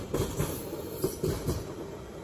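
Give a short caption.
Melbourne trams passing one after another along street track, their wheels rumbling and clattering with sharp knocks over rail joints and points, over steady traffic noise.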